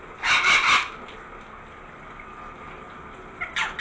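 Rainbow lorikeet calling while bathing: a loud, harsh three-part squawk about half a second in, and short falling chirps near the end. Under it runs the steady hiss of shower water.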